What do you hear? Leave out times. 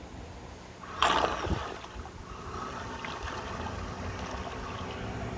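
Wind buffeting the microphone.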